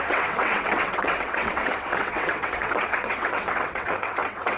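Audience applauding, a dense patter of many hands clapping that thins out and quietens toward the end.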